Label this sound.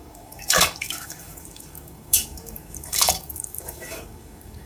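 food splashing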